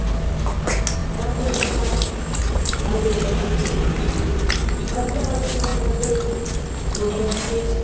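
Soft, wet chewing and lip smacks of a mouthful of kheer, a creamy rice pudding, close to the microphone, with scattered short clicks throughout.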